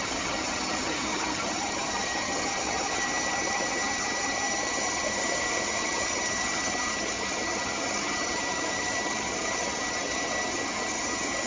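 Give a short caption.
Handheld hair dryer blowing on a small dog's wet coat.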